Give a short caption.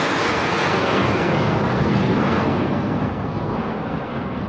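Formation of jet aircraft flying past, a loud, even roar. The hiss at the top of the roar dulls and the sound eases off a little as the jets move away.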